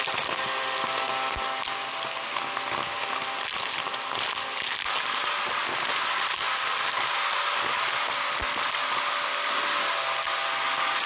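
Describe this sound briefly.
Vacuum cleaner running steadily as its bare wand sucks up dust, beads and small plastic bits from a rug.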